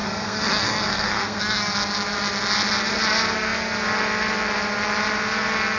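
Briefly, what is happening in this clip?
Small drone's electric motors and propellers running in flight, recorded on board: a steady buzzing whine whose pitch shifts slightly as it manoeuvres.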